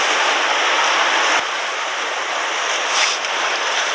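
Sea surf breaking and washing over shoreline rocks, a steady rushing hiss that eases a little about one and a half seconds in.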